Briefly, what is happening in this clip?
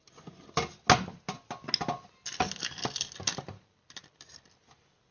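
Computer power supply's sheet-steel case being handled and closed up: scattered clicks, knocks and metal rattles in irregular clusters.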